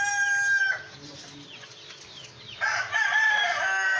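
Rooster crowing: the end of one held crow in the first second, then a second crow starting about three seconds in that slides down in pitch as it ends.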